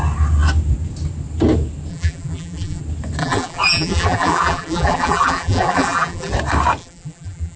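Metal spoon stirring simmering coffee in a stainless steel saucepan, scraping and clinking against the pan in quick irregular strokes over a low steady rumble. The stirring stops about seven seconds in.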